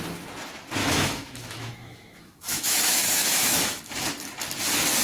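Clear plastic garment bags crinkling and rustling as woollen tops are handled, louder and denser from about two seconds in.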